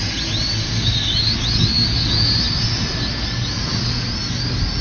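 Small toy quadcopter drone's motors and propellers whining in flight, the pitch rising and dipping again and again as the throttle changes while it climbs.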